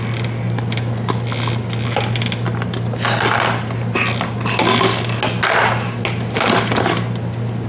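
Hard plastic baby activity-centre toy clicking and rattling in short bursts as a baby grabs and mouths its bead arch. The clatter is sparse at first and comes thicker in the second half.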